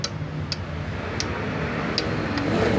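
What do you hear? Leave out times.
Hammer tapping a new wheel-bearing race into a Mitsubishi Fuso truck's rear hub.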